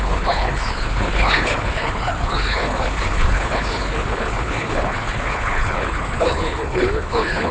Birdsong, Morning at the park entrance, Traffic Sound
Binaural recordings